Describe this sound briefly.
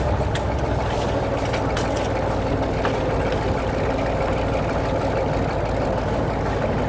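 Diesel engine of a 750 mm narrow-gauge train running steadily while under way.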